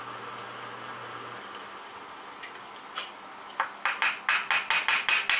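Drill press with a 1¼-inch paddle bit running with a steady low hum after boring through a plastic wall plate; the hum stops about one and a half seconds in. Near the end comes a fast run of about a dozen sharp clicks and taps, the loudest sounds, as the drilled plastic plate is handled.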